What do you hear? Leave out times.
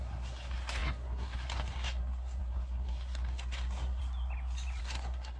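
Outdoor ambience.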